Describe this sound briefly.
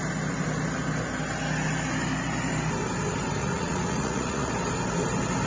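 SCAG Turf Tiger zero-turn mower's Caterpillar diesel engine running steadily under load, its deck cutting tall grass.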